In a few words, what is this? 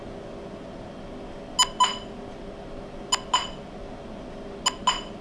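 phone beep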